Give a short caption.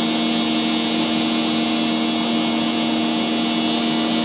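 Vacuum cleaner running steadily to power a Flowbee haircutting attachment: a constant motor hum under the hiss of rushing air.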